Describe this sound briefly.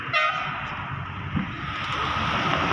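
A machine running steadily with a constant high whine over a rushing hiss, typical of car-wash equipment.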